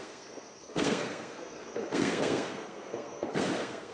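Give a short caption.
Color Thunder firework cake, a 25-shot 20 mm battery, firing.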